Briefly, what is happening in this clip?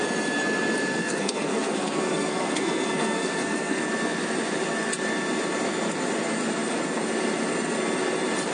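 Helicopter turbine engine and rotor running steadily, heard inside the cabin as a loud, even rushing noise with a faint whine.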